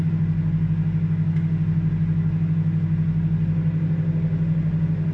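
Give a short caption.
Daewoo microwave oven running while heating: a steady low hum.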